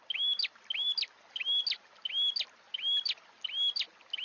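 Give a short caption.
Red-headed prenjak (perenjak kepala merah) calling.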